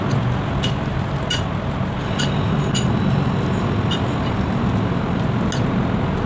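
Metal spoon clinking against a ceramic bowl about six times, sharp single clinks at uneven intervals, while it stirs and scoops a moist chili relish. A steady low background hum runs underneath.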